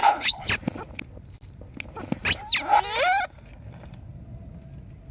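Rubber squeaky animal toys squealing under a slowly rolling car tyre as it squashes them: two loud squeals, each about a second long, the pitch rising and then falling, with a faint low rumble of the tyre rolling in between.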